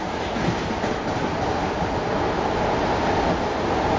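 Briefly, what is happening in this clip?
Steady running noise of an ER2T electric multiple unit heard inside its passenger coach: a loud, even rumble of the train under way.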